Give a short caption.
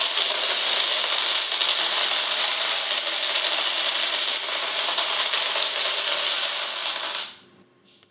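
A wall of stacked toppling dominoes collapsing.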